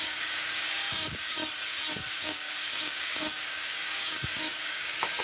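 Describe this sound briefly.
Electric grinder working a large curved steel blade: a continuous harsh grinding with a high whine, many short knocks and clicks as the blade is moved against the wheel, and the pitch sagging and recovering a few times under the load.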